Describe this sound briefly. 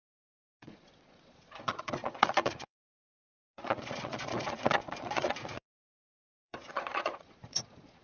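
Clicks, taps and scraping of metal furnace parts and wiring being handled, in three or four short stretches broken by abrupt cuts to dead silence.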